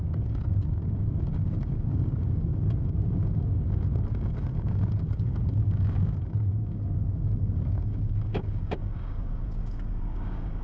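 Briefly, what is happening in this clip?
Cabin sound of a VW 1.9 turbodiesel car on the move: a steady low engine drone with tyre noise over a gravel road.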